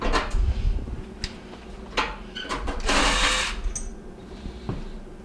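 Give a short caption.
Metal burner parts clinking and knocking as they are lifted off and set down on a gas range cooktop.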